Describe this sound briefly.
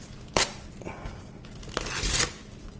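Paper envelope being torn open by hand.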